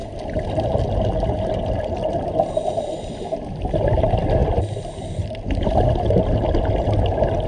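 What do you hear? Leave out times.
Scuba divers breathing underwater through their regulators.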